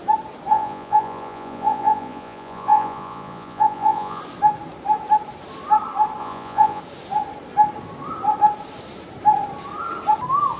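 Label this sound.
bird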